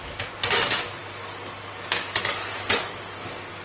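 A metal baking tray being pushed into an oven: a handful of short metallic clanks and knocks as the tray meets the oven rack and door, a few scattered through the first three seconds.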